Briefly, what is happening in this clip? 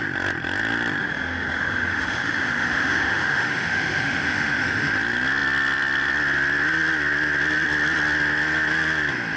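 Off-road vehicle engine running hard under load, its pitch dipping and climbing back several times, over a steady high whine.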